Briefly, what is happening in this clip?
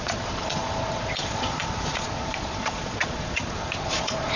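Close-up eating sounds.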